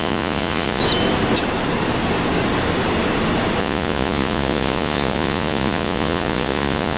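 Steady rushing noise beside parked electric multiple units at a railway platform, growing slightly louder. A brief faint high chirp comes about a second in.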